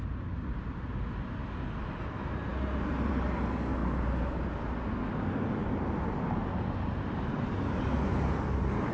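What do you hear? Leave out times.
Road traffic.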